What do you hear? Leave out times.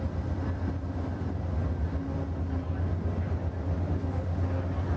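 VIA Rail passenger coaches rolling past close by as the train arrives at the platform: a steady, loud, low rumble of wheels on rail.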